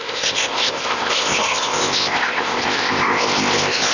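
Water from a garden hose spray nozzle rushing into a plastic bucket of ice, a steady splashing as the bucket fills with water.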